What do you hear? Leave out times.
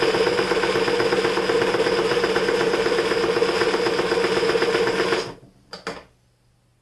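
Frister & Rossmann Model 45 heavy-duty zigzag electric sewing machine stitching through denim. After a couple of clicks.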